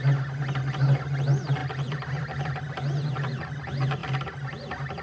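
Stepper motors of a 3018 PRO CNC machine driving the laser head round a circle, whining in repeated rising-and-falling pitch sweeps over a steady low hum.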